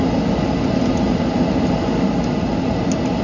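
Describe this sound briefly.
Steady rumbling background hum, with a few faint small clicks from a screwdriver and plastic mouse parts being handled.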